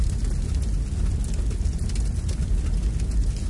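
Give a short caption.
Large fire burning: a steady deep rumble with frequent sharp crackles.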